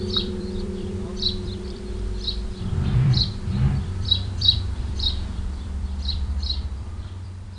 munshausen, church, bells
On the cementery the half past four church bells on a warm, windy summer day.
Munshausen, Kirche, Glocken
Auf dem Friedhof die Halb-Fünf-Uhr-Glocke an einem warmen windigen Sommertag.
Munshausen, tracteur, hirondelles
Le carillon de 16h30 entendu depuis le cimetière, un jour d’été chaud et venteux.
Project - Klangraum Our - topographic field recordings, sound objects and social ambiences
Munshausen, Luxembourg, 12 July, ~13:00